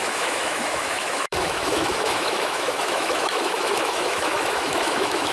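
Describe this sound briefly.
Steady rushing of a flowing stream, with three sharp clicks or knocks spread through it.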